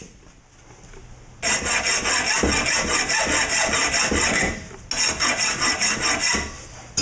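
Hand file rasping across the end of a metal bar held in a bench vise, in rapid short strokes starting a second in, with a brief break about four and a half seconds in and another just before the end, taking the last metal off down to the marked line.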